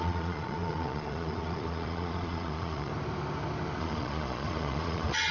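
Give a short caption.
Tourist trolley bus idling with a steady low rumble.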